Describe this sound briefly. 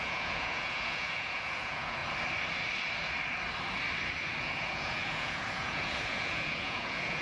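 Boeing 737-800's CFM56-7B jet engines running as the airliner taxis, a steady high whine over a low rumble.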